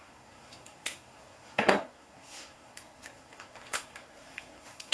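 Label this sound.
cordless drill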